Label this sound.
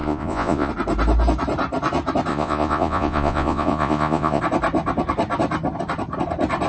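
scratch-off ticket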